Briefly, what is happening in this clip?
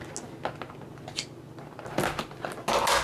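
Slim cardboard box being opened and handled by hand: scattered soft scrapes and rustles.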